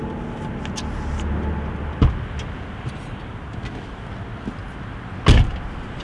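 A car's passenger door shut with a loud slam about five seconds in, after a lighter knock about one and a half seconds in as a passenger climbs in, over the low steady rumble of the idling car.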